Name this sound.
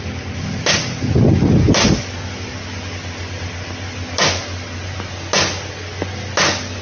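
hammer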